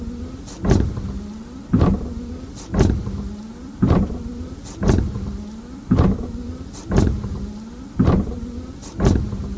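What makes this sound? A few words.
windshield wiper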